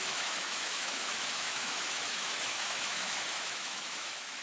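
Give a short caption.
Water rushing and churning in a mill's concrete turbine pit as it drains out through a Francis turbine.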